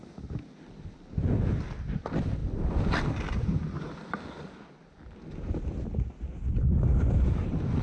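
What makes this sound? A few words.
skis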